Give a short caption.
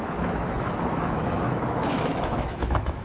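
Die-cast toy monster trucks rolling fast down a long orange plastic race track, a steady loud rumbling rattle of wheels on plastic.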